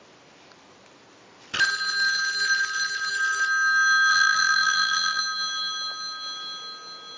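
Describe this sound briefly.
Rotary telephone's electromechanical ringer ringing, the clapper striking rapidly between the two metal gongs.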